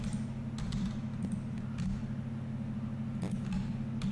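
Scattered clicks of a computer mouse and keyboard, about eight short clicks at irregular intervals, over a steady low hum.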